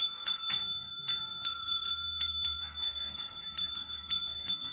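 Counter service bell rung again and again by a dog's paw, a fast irregular run of dings, about four or five a second, each ring still sounding when the next strike comes.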